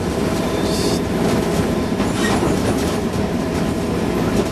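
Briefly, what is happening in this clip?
Cab interior sound of a British Rail Class 56 diesel-electric locomotive under way: its Ruston-Paxman V16 diesel engine runs at a steady level over wheel-on-rail rumble, with a few faint clicks from the wheels.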